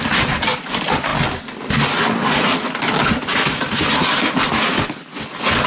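Cardboard scraping and rubbing as a tight-fitting inner box is tugged and worked out of its outer box, with irregular scrapes, rustles and small knocks.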